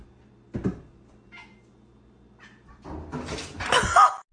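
A cat letting out one long, loud meow with a wavering pitch about three seconds in. It is preceded by two soft thumps near the start.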